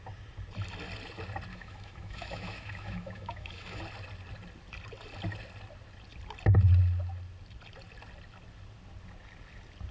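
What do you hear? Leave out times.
Canoe being paddled.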